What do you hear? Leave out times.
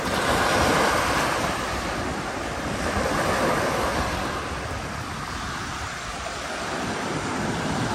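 Sea waves washing onto a sandy beach.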